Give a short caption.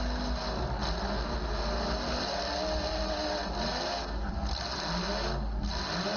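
Demolition derby car's engine running loud through short open exhaust pipes that stick up through the hood, revved up and down over and over.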